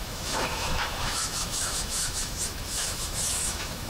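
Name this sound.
wood fire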